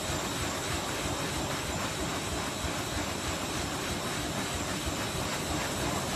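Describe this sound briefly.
High-speed cardboard laminating machine running: a steady dense clatter of rapid, regular clicking over continuous machine noise, with a thin high whine.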